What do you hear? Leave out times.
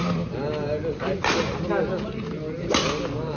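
Badminton rackets striking the shuttlecock in a doubles rally.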